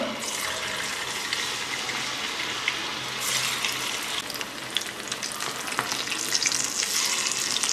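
Chicken 65 pieces deep-frying in hot oil in a cast-iron kadai: a steady, hard sizzle and bubbling, dense with fine crackles. The sizzling gets louder about three seconds in and again near the end.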